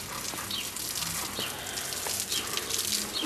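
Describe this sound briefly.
Garden hose spraying water onto garden plants: a steady hiss of spray with water pattering on leaves, and a few short bird chirps over it.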